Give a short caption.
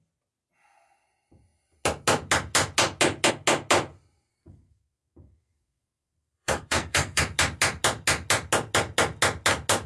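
Small hammer peening copper rivets over roves on the wooden planking of a lapstrake dory.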